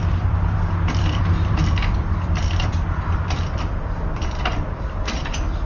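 Irregular metallic clicks and clinks of a ratchet and hand tools working the pulley installer tool that presses a metal pulley onto a power steering pump, over a steady low hum.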